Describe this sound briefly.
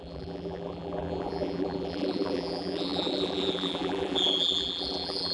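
Glasgow Subway train running along a station platform, its wheels squealing on the rails in high tones over a rising rumble.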